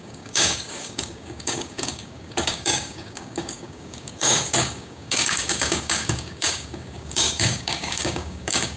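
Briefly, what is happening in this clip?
Irregular metallic clicks, snips and clinks of pliers and loose steel and aluminium parts as a light fitting's capacitor, wiring and mounting plate are pulled apart by hand.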